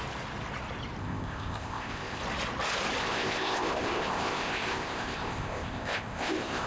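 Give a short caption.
Small harbour waves washing against a concrete seawall.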